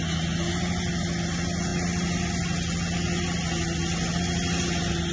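Bulldozer's diesel engine running steadily at an even pitch.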